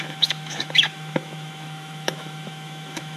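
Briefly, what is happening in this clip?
Hobby knife cutting and scraping out EPP foam in short, scratchy strokes.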